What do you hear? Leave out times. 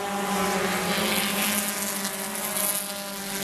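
A pack of four-cylinder stock cars racing on a short oval, their engines running hard and steadily as the field laps.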